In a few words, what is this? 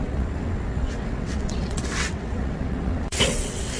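rice husk pouring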